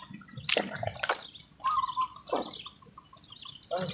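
A small hooked fish splashing and thrashing at the water surface as it is reeled in and lifted out on the line, with two sharp splashes about a second in. Birds chirp in the background.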